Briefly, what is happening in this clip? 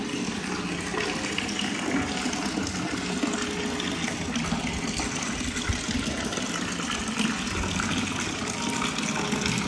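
Water pouring steadily from a stone fountain's spout into its stone basin, a continuous splashing trickle.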